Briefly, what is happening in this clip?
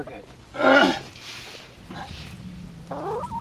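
Hens calling.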